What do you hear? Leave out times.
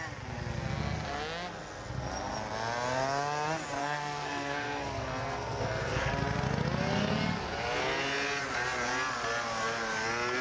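Motor scooter engine revving hard and repeatedly.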